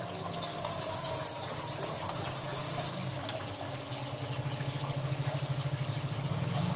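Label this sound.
background noise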